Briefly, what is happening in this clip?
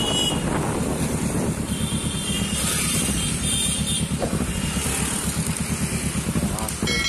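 Kawasaki Ninja 650R's parallel-twin engine running at low speed through traffic.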